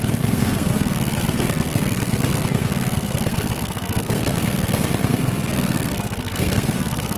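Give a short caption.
Go-kart's Tecumseh HM100 10 hp single-cylinder engine with a homemade pipe muffler running loud, its pitch rising and falling repeatedly as it revs.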